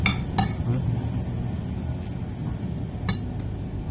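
Metal spoon clinking against a plate while eating: two sharp clinks close together near the start, a few fainter taps, and another sharp clink about three seconds in, over a low steady hum.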